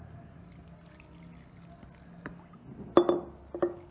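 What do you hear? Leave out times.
Flour and lukewarm milk being mixed into dough by hand in a plastic bowl.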